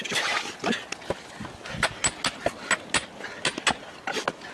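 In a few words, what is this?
hammer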